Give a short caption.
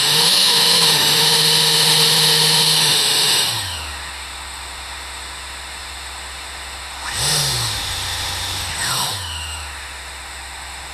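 Salvaged quadcopter motors spinning propellers on a homemade airboat, whining up in pitch in four throttle bursts, each winding back down. The first burst is the longest, the third wavers up and down in pitch, and the last is short and loud. A faint steady hum runs between the bursts.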